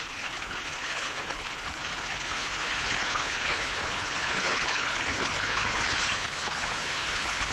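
Jeep Wrangler driving, its engine hum under a steady rushing noise, the engine growing louder near the end.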